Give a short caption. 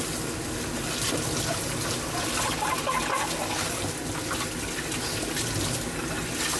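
Kitchen tap running steadily into a stainless steel sink as dishes are rinsed by hand under the stream.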